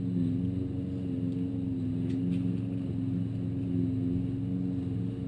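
A steady low mechanical hum, like a motor running, with a couple of faint light clicks about two seconds in.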